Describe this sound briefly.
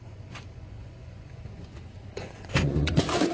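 Pepsi drink vending machine vending a can: a steady mechanical hum with several sharp clicks.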